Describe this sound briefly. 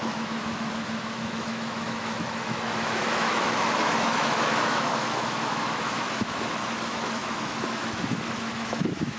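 Outdoor road ambience with a steady low hum.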